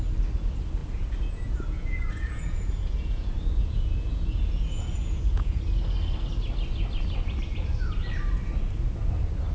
Birds chirping on a lazy spring afternoon, at this natural getaway from the small city of Dessau. Recorded on Roland R-05.